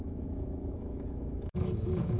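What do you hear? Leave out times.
Mahindra XUV500 pulling away in first gear, a steady engine and road rumble heard from inside the cabin.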